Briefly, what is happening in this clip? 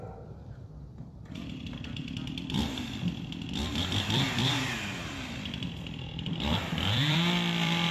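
Two-stroke chainsaw started and run up: a few revs.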